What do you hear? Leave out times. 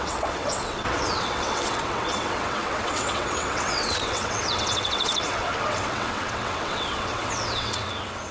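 Outdoor ambience with small birds calling.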